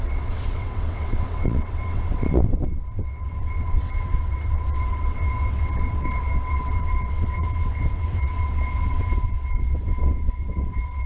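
VIA Rail F40PH diesel locomotive and its passenger cars approaching, a low rumble that grows steadily louder as the train draws near. A steady high tone is held over it throughout.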